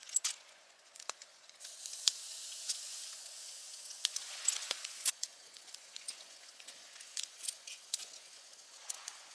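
Campfire crackling with scattered sharp pops, and a sizzling hiss for a few seconds from about one and a half seconds in, from a steak grilling over the open fire.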